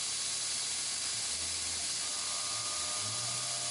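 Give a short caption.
Tormach PCNC 1100 CNC mill spindle running and cutting brass: a steady high hiss with a fixed whine.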